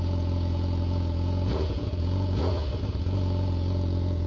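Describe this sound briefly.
BMW S1000RR inline-four engine idling steadily.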